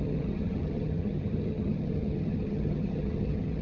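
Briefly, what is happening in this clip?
Cabin noise inside an Airbus A320-family airliner while it taxis: a steady rumble and drone from the jet engines at low power, with a low hum and a higher hum held steady throughout.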